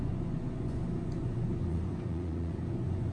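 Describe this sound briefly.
Glassblowing bench torch flame burning with a steady roar, over a constant low hum.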